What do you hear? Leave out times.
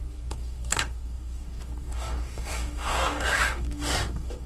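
Handling noise of a laptop's glass touch-screen panel being pried and flexed by gloved hands against its adhesive tape: scattered light clicks and taps.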